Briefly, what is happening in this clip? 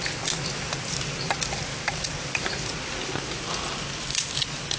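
Garlic cloves being peeled by hand over a wooden mortar: irregular crackling and clicking of the dry papery skins.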